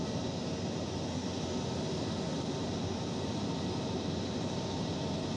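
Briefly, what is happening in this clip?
Airbus A320's twin turbofan engines running at taxi power: a steady rumble and hiss with a high whine.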